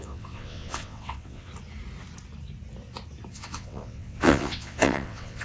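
Plastic milkshake cup handled and sipped through a straw: scattered small clicks and rustles, then two short, louder noisy sounds near the end, over a steady low room hum.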